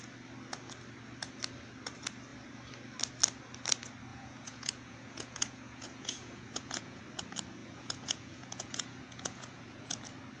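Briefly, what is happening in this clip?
A fine needle pricking holes along the lines of a paper pattern.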